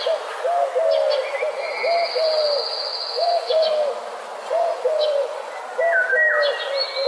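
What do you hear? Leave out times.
Birds calling.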